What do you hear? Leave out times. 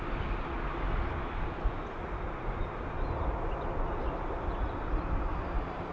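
Boeing 787 Dreamliner's GE jet engines running at low power as the airliner rolls slowly on the ground, a steady jet whoosh over an uneven low rumble.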